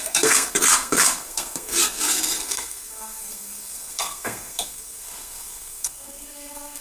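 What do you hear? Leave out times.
Steel ladle scraping and stirring fried onions against the side of a steel pot over sizzling oil, as the onions are scooped out.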